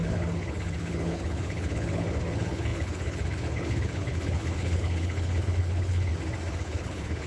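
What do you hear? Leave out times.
Jeepney's Isuzu 4DA1 diesel engine idling steadily, heard from inside the cabin.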